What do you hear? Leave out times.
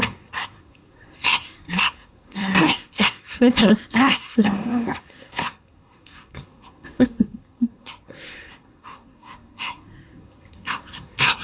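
Pomeranian growling in bursts, with a few short barks, while playing with a ball and tugging at it in a person's hand.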